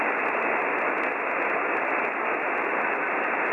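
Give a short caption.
Steady shortwave band noise, a hiss heard through the narrow voice passband of a WebSDR receiver tuned to the 40-metre amateur band. It fills the gap between two stations' transmissions while no one is on the frequency.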